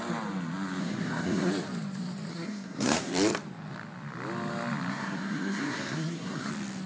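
Motocross bike engines revving, their pitch rising and falling as the riders accelerate and shift around the dirt track. Several engines are heard at once, and one bike revs hard and loud close by about three seconds in.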